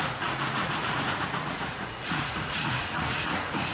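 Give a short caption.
Central Railroad of New Jersey 0-6-0 steam locomotive No. 113 working, its exhaust chuffing in a quick, even rhythm over a constant hiss of steam.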